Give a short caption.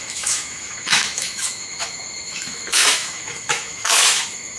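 Bites and chewing of a large, thin, crispy flatbread cracker: loud, sharp crunches in clusters.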